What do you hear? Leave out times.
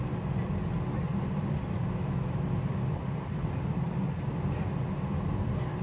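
Cabin noise inside a Boeing 737-900ER taxiing: a steady low rumble from the engines and rolling airframe, with a faint steady hum above it.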